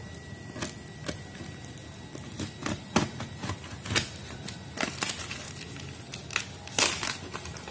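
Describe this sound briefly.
Snap-off utility knife cutting through the plastic wrap and tape on a cardboard box, with the plastic crinkling and the cardboard scraping as the box is worked open by hand. The sound comes as irregular sharp crackles and scrapes.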